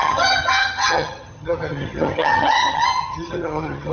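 Women laughing and squealing in high-pitched bursts: two runs of quick rising calls, each about a second long, the second starting about two seconds in.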